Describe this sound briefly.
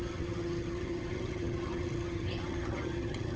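Steady room tone of a restaurant dining room: a constant electrical or air-conditioning hum with one fixed tone.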